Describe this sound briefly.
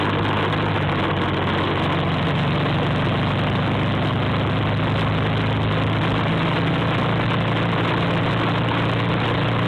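Off-road vehicle engine running steadily under load while driving across sand, its pitch shifting a little a few times, over a constant rushing noise.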